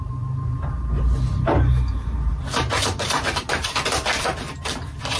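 A deck of tarot cards being handled and shuffled by hand: one sharp tap about one and a half seconds in, then a quick run of crisp card snaps and rustles for about three seconds.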